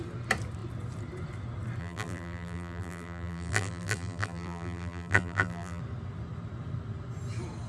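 A cooking utensil knocking and clinking against a pan as meat and onions are stirred: a handful of sharp clicks, most of them between about three and a half and five and a half seconds in, over a steady low hum.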